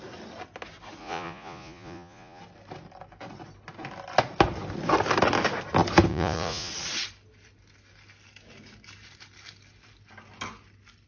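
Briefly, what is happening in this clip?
Hands handling slime with its balloons and plastic piping bags.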